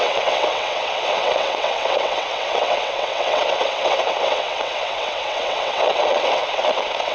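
Steady crackly static hiss with scattered faint clicks, a little louder around five and a half seconds in.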